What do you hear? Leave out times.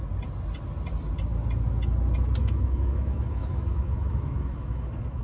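Semi truck cab at road speed: a steady low rumble of engine and road noise that swells and eases a little.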